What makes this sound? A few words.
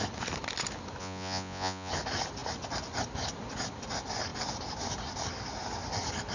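pencil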